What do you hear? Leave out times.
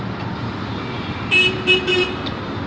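Street traffic.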